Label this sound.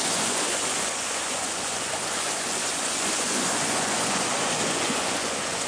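water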